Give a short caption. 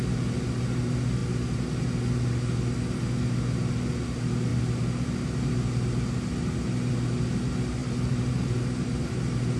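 Cabin drone of a Cessna 402C's twin piston engines and propellers running at steady power, heard from inside the cabin: a loud, even, low hum that holds one pitch throughout.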